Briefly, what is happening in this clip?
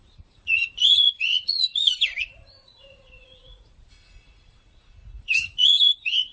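Oriental magpie-robin singing.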